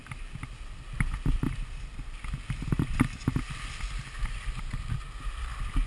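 Skis sliding and scraping over snow, with irregular knocks and taps, over a low wind rumble. The swishing grows louder around the middle.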